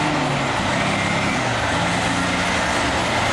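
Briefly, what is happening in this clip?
Caterpillar 773D rigid dump trucks' V12 diesel engines running and pulling away along a gravel haul road. The engine pitch rises a few times as they accelerate.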